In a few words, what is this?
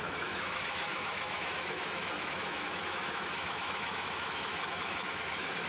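excavator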